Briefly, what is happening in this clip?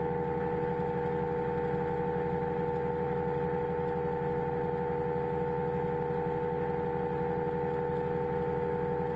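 Powered parachute's engine and pusher propeller running at a steady cruise setting in flight: a loud, continuous drone that holds one pitch, heard close from the airframe.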